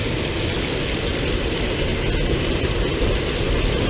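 Torrential thunderstorm rain falling steadily, a continuous even hiss.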